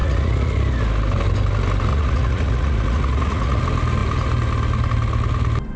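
Motorcycle engine running on the move, with road and wind noise; it starts abruptly and cuts off suddenly near the end.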